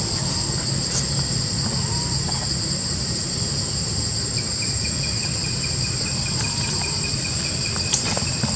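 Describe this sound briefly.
Steady, high-pitched chorus of insects in the undergrowth, unbroken throughout.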